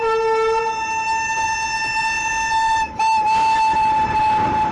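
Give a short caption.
Electric locomotive horn sounding one long blast as an oncoming express passes on the adjacent track.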